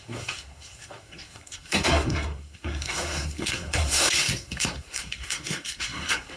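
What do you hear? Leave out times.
Pit bull moving about excitedly on a tiled floor in a small room.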